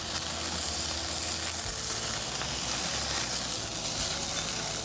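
Rack of lamb sizzling over hot charcoal on a kettle grill, a steady hiss as the melting butter and fat hit the coals, with a low rumble underneath.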